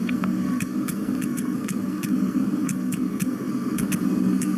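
Light, irregular clicks of typing, about twenty in all, over a steady low electrical hum.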